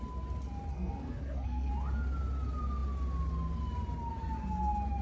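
A siren wails, climbing in pitch about two seconds in and then falling slowly and steadily, over a low steady rumble.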